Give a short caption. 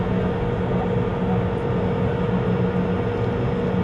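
M1 Abrams tank's gas turbine engine idling: a steady, loud running hum with constant tones held through it.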